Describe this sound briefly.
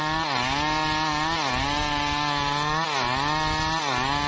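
Two-stroke chainsaw ripping lengthwise through a log under load.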